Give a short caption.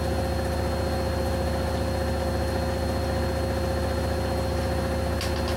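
Samsung WD136 front-load washer-dryer running, its direct-drive motor turning the drum: a steady low hum with constant whining tones. A single sharp click comes late on.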